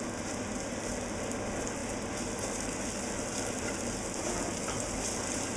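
Chopped onion in a little oil sizzling steadily in an aluminium saucepan as the soffritto starts to fry, stirred with a wooden spoon; the sound is briefly louder about two seconds in.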